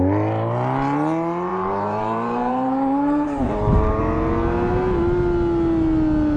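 Sport motorcycle's engine revving hard as it pulls away, climbing in pitch for about four seconds, dropping suddenly at an upshift, then running on at speed with its pitch slowly falling. Wind rushes over the helmet-mounted microphone once the bike is moving fast.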